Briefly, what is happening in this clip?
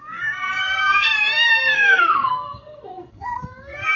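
Domestic cats caterwauling in an aggressive standoff: three long, drawn-out yowls.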